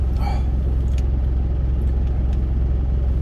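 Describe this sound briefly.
Truck engine idling with a steady low rumble, heard from inside the cab. A few light clicks of wooden chopsticks against a steel food container come through now and then.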